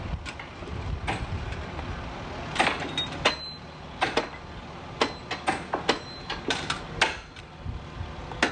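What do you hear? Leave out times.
Spike mauls hammering steel track spikes into the ties.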